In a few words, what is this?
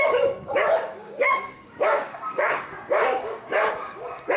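dog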